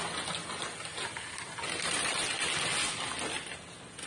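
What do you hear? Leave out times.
Kitchen knife cutting through slices of white bread on a plate.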